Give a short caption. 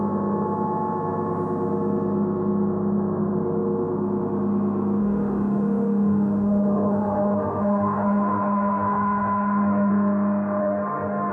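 Three gongs played in turn, blending into a sustained wash of many overlapping ringing tones with a low hum strongest throughout.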